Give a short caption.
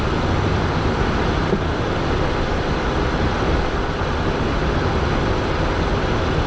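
Steady cockpit noise of a Cessna Citation Bravo business jet in flight: airflow over the cabin and the hum of its twin Pratt & Whitney Canada PW530A turbofan engines, an even noise that does not change.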